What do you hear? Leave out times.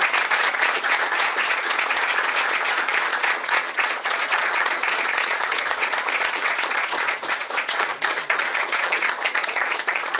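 A small group of people applauding: steady, dense hand-clapping.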